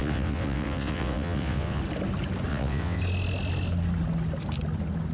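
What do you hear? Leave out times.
Small motorboat's outboard motor running steadily under way, a low even hum, with water noise along the hull.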